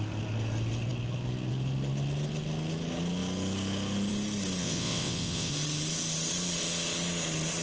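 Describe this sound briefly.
Diesel pulling tractor running at full throttle while hauling a weight-transfer sled.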